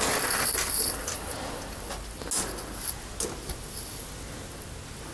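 Sheer curtain fabric rustling as it is handled and pushed aside, then one sharp click a little over two seconds in and a few lighter taps, followed by quiet room tone.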